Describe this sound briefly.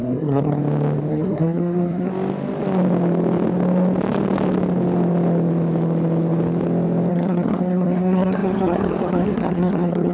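VW Beetle's air-cooled flat-four engine running hard at high revs, heard from inside the stripped, roll-caged cabin.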